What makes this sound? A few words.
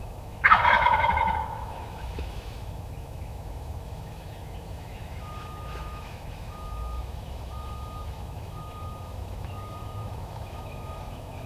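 turkey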